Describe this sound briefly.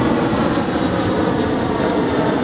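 Boeing 747 freighter's jet engines running as it rolls past close by on the ground: a loud, steady rumble with a high whine.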